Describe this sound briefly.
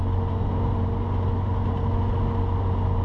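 Light aircraft's propeller engine running steadily at low power while taxiing, heard from inside the cockpit as a constant low drone.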